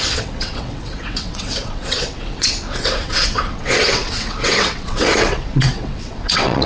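Close-up eating sounds: a person chewing food and shovelling it from a ceramic bowl with chopsticks, in a string of short, irregular mouth noises.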